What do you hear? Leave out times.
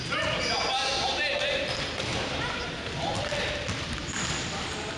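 Game sounds of a basketball game in a gym: the ball bouncing on the hardwood, sneakers squeaking, and players' indistinct calls and voices, all echoing in the large hall.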